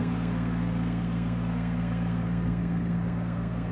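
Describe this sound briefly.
Mustang skid-steer loader's engine running steadily, its note shifting a few times as the machine drives and raises its loader arms.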